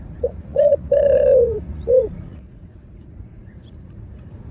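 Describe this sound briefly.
Spotted dove cooing, a call of the 'thổ bầu' voice type.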